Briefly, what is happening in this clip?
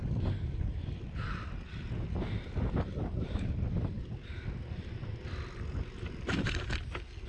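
Wind noise on a bicycle-mounted camera's microphone and the rumble of the bike rolling along a paved lane.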